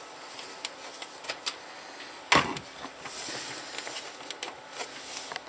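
Small clicks and scraping of a screw being driven into the metal drive bay of a computer case, with one sharper knock about two and a half seconds in.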